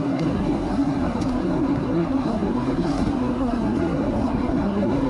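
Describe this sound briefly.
Steady road and engine noise of a car driving at speed, heard from inside the cabin, with a few faint clicks.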